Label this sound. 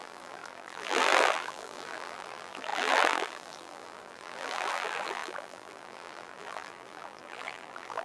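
water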